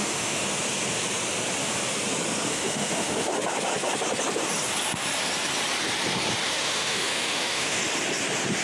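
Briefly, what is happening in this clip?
Livestock blower blowing a steady, loud rush of air through its hose onto a calf's coat.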